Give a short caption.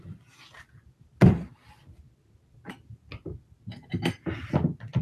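Trading cards in plastic toploaders being handled and set down on a table: scattered light clicks and taps.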